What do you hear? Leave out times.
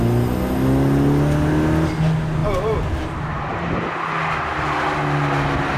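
Dallara Stradale's turbocharged four-cylinder engine pulling hard at full throttle.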